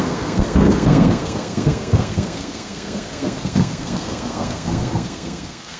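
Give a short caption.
Thunderstorm.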